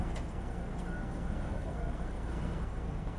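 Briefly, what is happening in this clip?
Tokyo Metro 02 series subway car with Toshiba IGBT-VVVF inverter running, heard from inside the car: a steady low rumble of the running train.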